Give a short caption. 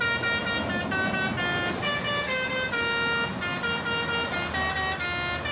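Telolet bus horns: multi-tone air horns playing quick, tune-like runs of notes, over the engines of passing buses.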